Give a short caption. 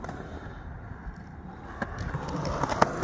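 Skateboard rolling over a concrete bowl, its wheels making a steady rumble.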